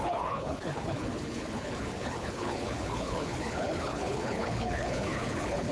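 Heavy downpour of rain, a steady hiss, with scattered voices of people nearby.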